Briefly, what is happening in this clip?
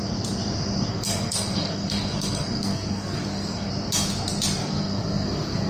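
Irregular sharp clicks and light knocks, some in quick clusters, from kittens playing around a metal ladder and batting at small objects hanging on strings, over a steady high-pitched background drone.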